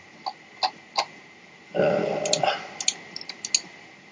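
Computer mouse clicking in sharp single clicks, a few spaced ones at first and a quicker run toward the end, as stray pixels are erased one at a time. A brief low vocal hum about one and a half seconds in.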